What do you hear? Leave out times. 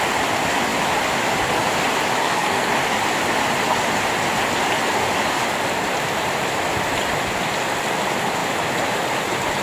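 Heavy rain pouring steadily on tiled roofs and trees, a dense even hiss.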